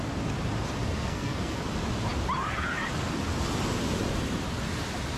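Surf washing onto the beach, a steady rush of breaking waves with wind buffeting the microphone. A brief rising squeal sounds about halfway through.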